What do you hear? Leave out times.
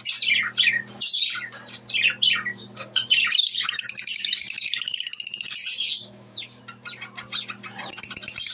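Many parrots squawking and chirping at once: a dense, unbroken chorus of high-pitched calls over a steady low hum.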